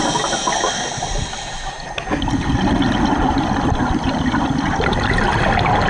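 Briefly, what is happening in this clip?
Scuba regulator breathing heard underwater.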